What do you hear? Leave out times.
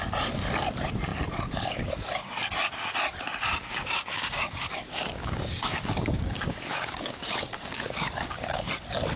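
English Bulldogs rolling on their backs in dry grass: crackly rustling and scraping of the grass, mixed with the dogs' own breathing and short vocal sounds.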